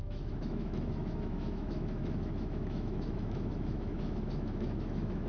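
Airliner cabin noise in flight: a steady low rumble of engines and airflow through the fuselage.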